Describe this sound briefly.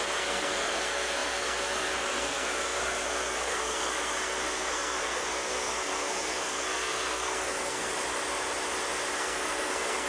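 Rock & Rocker 3000 PSI electric pressure washer running steadily, a dense hiss of the water jet over a steady motor-and-pump hum. The pump on this heavily used unit seems to be going out, so it gives less pressure and cleans slower.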